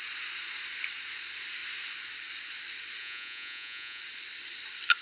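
Steady hiss of background noise, with a few short clicks near the end.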